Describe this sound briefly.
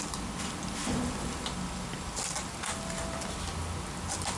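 A plastic spoon scooping potting soil from a plastic tub into a thin plastic cup, with scraping and sharp clicks as it knocks against the plastic.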